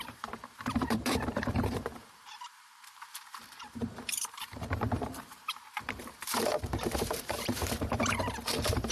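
Fast-forwarded drywall work: a rapid, irregular jumble of clicks and knocks, with a louder knock about six and a half seconds in.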